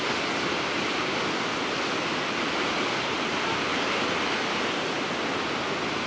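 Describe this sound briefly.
Steady ocean surf: a continuous wash of waves at an even level, with no distinct single crash standing out.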